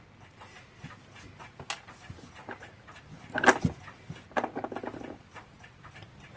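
Small metal clicks and handling noises from a clock movement being worked on with fingers and a screwdriver, with a louder knock about three and a half seconds in and a sharp one near the end.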